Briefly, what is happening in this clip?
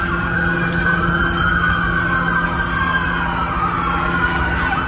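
Several emergency-vehicle sirens wailing at once, their rising and falling sweeps overlapping out of step, with a steady low hum underneath.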